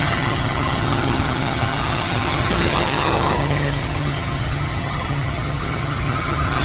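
SUV engine running as the car pulls away, with a steady low hum and a louder whoosh about three seconds in.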